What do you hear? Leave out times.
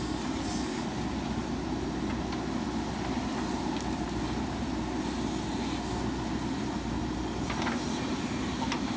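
JCB 3DX Super backhoe loader's diesel engine running steadily while digging a trench, with a few scattered sharp knocks and scrapes as the bucket works through stony soil.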